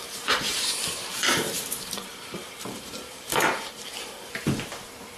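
Kitchen knife cutting bread on a bamboo cutting board: several sharp knocks of the blade and handling against the wood, spaced a second or two apart, with the knife laid down on the board.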